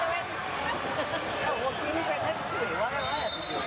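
A basketball bouncing on a hardwood gym floor during play, amid the voices of players and spectators calling out in a large echoing hall. A brief high tone sounds near the end.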